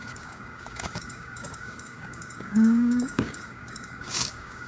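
A cardboard album photobook being handled and opened, with soft paper and card rustling, a light tap about a second in and a sharp click a little over three seconds in. A faint steady high whine runs underneath.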